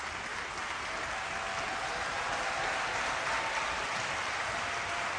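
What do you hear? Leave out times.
Concert-hall audience applauding steadily, a dense sustained clapping.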